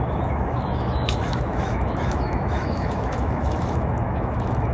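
A steady low rumbling noise with a bird calling faintly over it, once about a second in.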